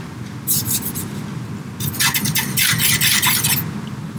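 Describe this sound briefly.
Paintbrush being worked with watercolour.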